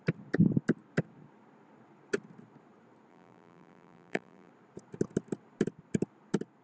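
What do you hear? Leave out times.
Keys on a computer keyboard being pressed.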